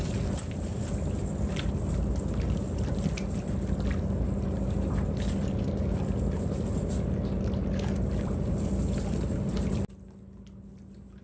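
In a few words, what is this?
river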